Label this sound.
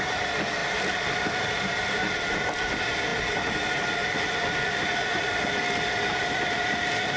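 steam locomotive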